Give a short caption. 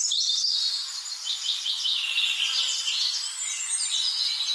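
Birds chirping and singing, many quick high sliding notes that come and go in spells, loudest in a few short bursts.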